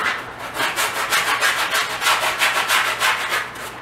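Stiff paintbrush scrubbing acrylic paint onto a stretched canvas in quick back-and-forth strokes, about five a second, the bristles rasping on the weave.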